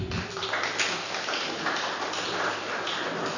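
Light, scattered applause from a seated audience in a hall, starting about half a second in and thinning out near the end, after a low thump just at the start.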